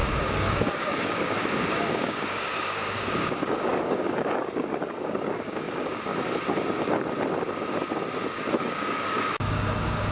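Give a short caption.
Engines running steadily at a road-crash rescue, from fire engines and the power unit driving the hydraulic rescue tools, with a constant high whine and the voices of the crew.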